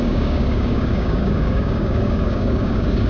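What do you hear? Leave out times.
Motorcycle engine running while riding, under a steady rush of wind noise; the engine note shifts a little now and then.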